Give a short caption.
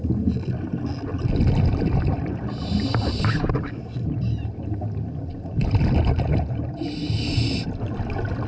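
A scuba diver breathing through a regulator, heard underwater.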